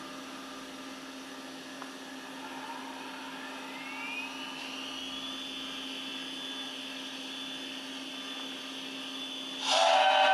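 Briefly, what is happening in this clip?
Sound decoder of a Jouef H0 SNCF 141R steam locomotive model playing through its small speaker.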